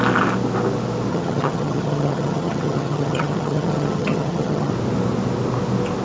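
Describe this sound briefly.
A person slurping wine, drawing air through a mouthful of it to aerate it while tasting.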